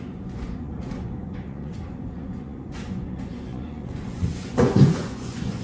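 A cardboard box being handled on the floor: a short, loud burst of scraping and thudding about four and a half seconds in, over a steady low hum.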